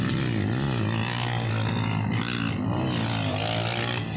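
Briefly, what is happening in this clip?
Motocross dirt bike engines revving hard, their pitch rising and falling again and again as the bikes pass.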